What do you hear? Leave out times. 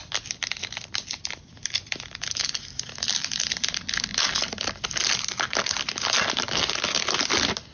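A foil baseball-card pack wrapper (2020 Topps Update Series) being torn open and crinkled by hand.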